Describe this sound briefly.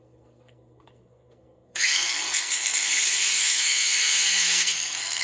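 Angle grinder cutting through a steel suspension coil spring that is still under load.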